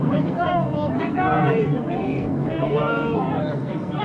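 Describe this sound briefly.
Voices of players and coaches calling out across an outdoor lacrosse field, heard from a distance through the field microphone, with short shouts scattered throughout.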